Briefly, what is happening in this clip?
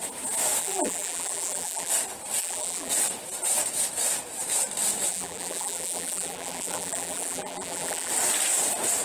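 Plastic shopping bags rustling and crackling, with light knocks as goods are handled and moved, in an irregular run of short noises.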